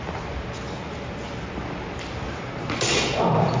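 Steel sidesword blades clash once, sharply, about three seconds in, after a few seconds of quiet hall room tone; a short vocal reaction follows right after.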